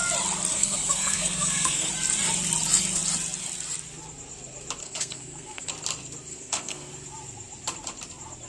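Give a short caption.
Water trickling and splashing into a small pond.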